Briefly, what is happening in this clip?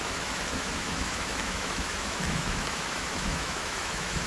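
Heavy rain falling steadily.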